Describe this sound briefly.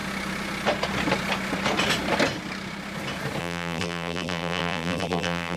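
John Deere 310 backhoe loader's diesel engine running steadily.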